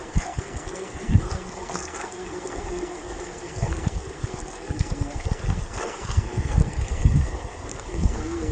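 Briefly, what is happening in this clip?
Water splashing and trickling as milkfish (bangus) fingerlings are scooped with plastic bowls from a crowded net enclosure and poured into plastic bags for counting, with the small fish splashing at the surface. Irregular low rumbles and thumps run underneath.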